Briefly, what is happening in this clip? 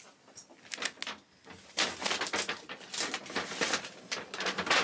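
A gift bag rustling in irregular bursts as gifts are packed into it.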